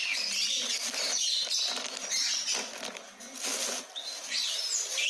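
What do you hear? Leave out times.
Woven plastic sack rustling and crinkling as it is shaken and handled to tip out dead lovebirds, with a few short bird chirps in the background.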